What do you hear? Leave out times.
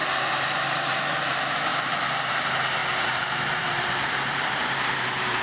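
John Deere tractor's diesel engine running hard and steady under load while it drags a weight-transfer pulling sled.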